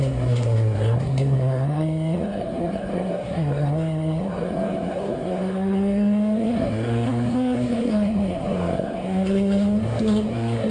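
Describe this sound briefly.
Ford Sierra rallycross car's engine at racing pace, heard from inside the cabin: the revs climb and fall again and again as the driver accelerates, lifts and shifts.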